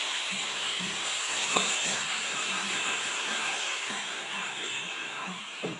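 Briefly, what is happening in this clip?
Electric hand planer running steadily on the wooden cabinet frame: an even, hissing motor whine with small knocks as it is worked along the timber.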